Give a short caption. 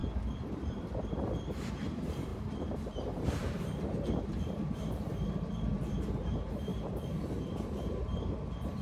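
Ferrosur freight train rolling slowly past at close range.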